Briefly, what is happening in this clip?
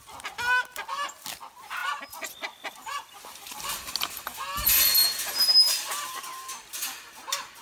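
A flock of chickens clucking.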